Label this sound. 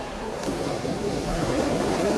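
ocean waves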